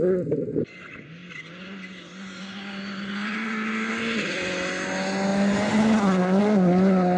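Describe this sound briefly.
Škoda Fabia R5 rally cars at full throttle on gravel, the turbocharged four-cylinder engines revving hard, their pitch climbing and dropping with the gear changes, and the tyres scrabbling on loose gravel. Several passes are cut together, so the sound changes abruptly a few times.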